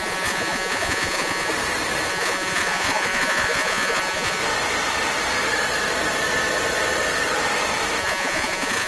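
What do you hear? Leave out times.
Hand-held hair dryer blowing steadily, a rushing air noise with a high whine, aimed at a scooter's front axle nut to heat the threadlocker so the nut can be loosened.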